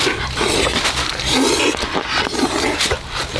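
Cooked crabs in thick sauce being scraped off a pan with a spatula onto a banana leaf: hard shells knocking and clattering, with scraping and wet sauce sounds, many short knocks in an uneven run.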